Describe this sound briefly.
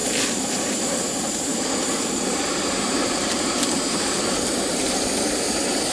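Snow Peak GigaPower canister stove burning at full flame, a steady rushing noise, under a small saucepan of water at the boil.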